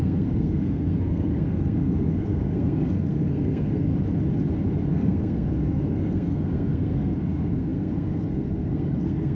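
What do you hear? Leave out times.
Steady, loud low rumble inside a jet airliner's cabin during the landing rollout on the runway.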